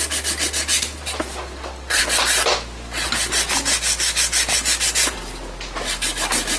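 Hand nail file rasping back and forth over an acrylic nail in quick, even strokes, several a second, in runs broken by short pauses: shaping and filing the freshly set acrylic.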